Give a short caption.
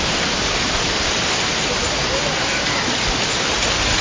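Steady outdoor background hiss with a constant high-pitched tone.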